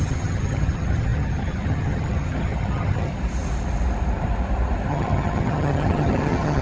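Diesel switching locomotives running at a distance: a steady low engine rumble.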